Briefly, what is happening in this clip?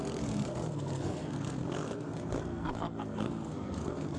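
Several motorcycle engines running close together at low speed, their throttles blipped now and then.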